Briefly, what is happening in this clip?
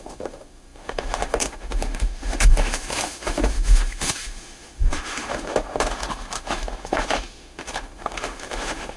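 Plastic wrapping and foil trading-card packs crinkling and tearing in irregular rustles as a hobby box is opened and its packs handled.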